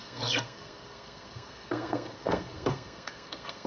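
A flat file scraping across the hardened top of a rifle trim die, filing the protruding brass neck of a 30-06 case flush as it is trimmed for 270 Winchester. There is a click and a short file stroke at the start, several more scrapes and clinks around the middle, and lighter clicks near the end.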